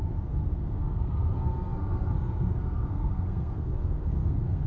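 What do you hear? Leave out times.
Steady road and tyre rumble inside the cabin of a Kia Sportage (NQ5) cruising on the expressway at about 95 km/h.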